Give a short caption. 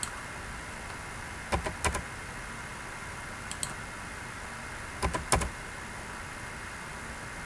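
Sparse clicks of a computer mouse, about a dozen, some in quick pairs or short clusters, over a faint steady hum and hiss.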